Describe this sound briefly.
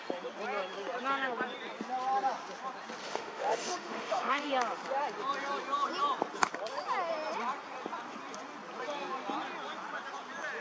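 Voices talking throughout, with a few sharp knocks of a hard cricket ball.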